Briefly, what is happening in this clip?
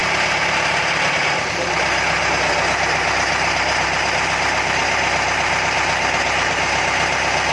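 Diesel engine of a Mahindra 4025 tractor running at a steady idle.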